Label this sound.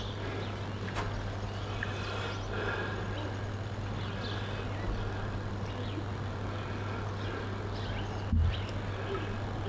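baking paper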